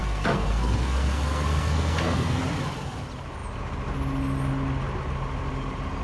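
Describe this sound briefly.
Side-loader garbage truck running with its automated arm lifting and tipping recycling bins: a steady engine drone that steps up and down in pitch under load, a constant thin whine, and several sharp clunks and bangs as the arm and bins work.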